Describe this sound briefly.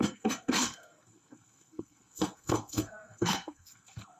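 Kitchen knife chopping garlic and onion: irregular sharp knocks coming in short clusters.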